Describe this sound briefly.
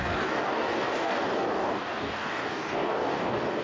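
KC-135R Stratotanker's four CFM56 (F108) turbofan engines running at taxi power as the jet rolls past, with a steady whine over the jet noise.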